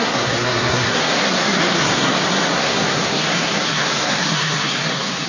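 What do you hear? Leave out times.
Nissan Xterra SUV ploughing through deep standing water, its tyres pushing a bow wave.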